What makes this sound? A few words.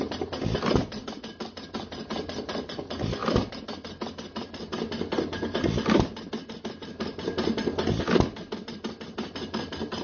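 hit-and-miss engine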